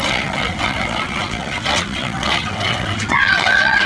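Steady low outdoor rumble with faint scuffs, and a high-pitched voice sounding briefly near the end.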